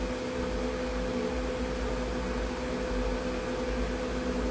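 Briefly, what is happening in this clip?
Steady electrical hum, two held tones over an even hiss, unchanging throughout.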